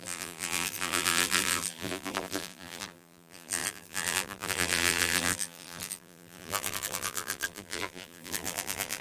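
Hand tool boring and driving silicon bronze screws into teak chair slats: runs of quick clicking alternate with rasping scrapes, broken by short pauses.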